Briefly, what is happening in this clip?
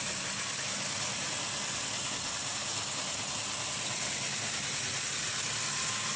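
A 1971 Ford Mustang's V8 idling steadily.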